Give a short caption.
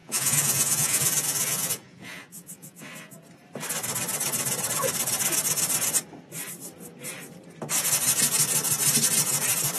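Hand sanding of cured body filler over a Chevy C10 cab seam with a sanding block.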